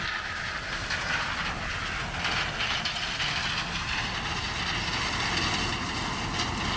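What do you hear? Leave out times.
John Deere 9400 combine harvesting corn: its diesel engine and threshing machinery run steadily, with a wavering high whine over the noise, as it passes close by.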